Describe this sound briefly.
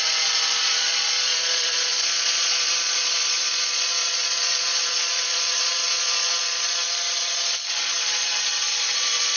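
Oscillating multi-tool (Ridgid JobMax) running with a steady high buzz, held against a tire's valve stem to vibrate ceramic balancing beads down through the stem into the tire.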